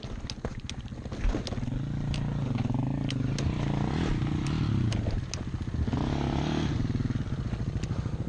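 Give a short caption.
Yamaha dirt bike engine running unevenly on a steep, rocky hill climb.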